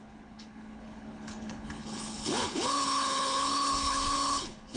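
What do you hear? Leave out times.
Electric drill spinning a stone cylinder hone inside a drum-brake wheel cylinder, its motor giving a steady whine.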